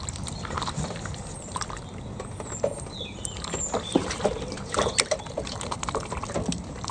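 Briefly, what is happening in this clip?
Indian Runner ducklings splashing and dabbling in a shallow tray of water, a constant patter of small splashes with scattered high peeping calls.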